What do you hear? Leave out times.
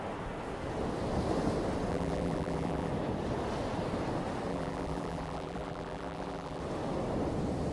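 Small ocean waves breaking and washing up a sandy beach.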